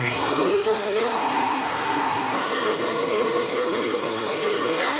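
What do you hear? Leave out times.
DeWalt 735 thickness planer switching on with a sudden steady whine.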